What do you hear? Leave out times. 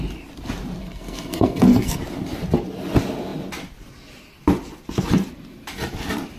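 A pair of shoes being lifted out of a cardboard shoe box lined with tissue paper: irregular rustling and handling noise with scattered knocks and bumps.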